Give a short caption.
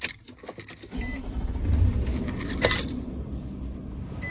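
Keys jangling and clicking at the ignition.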